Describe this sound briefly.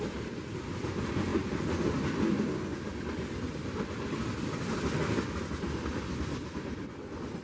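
Freight train's open-top coal cars rolling past close by: a steady rumble of steel wheels on rail, with repeated clacks as the wheels cross rail joints, swelling and easing as the cars go by.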